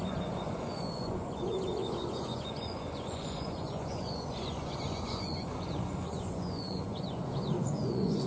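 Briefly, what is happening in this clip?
Many small birds chirping and twittering.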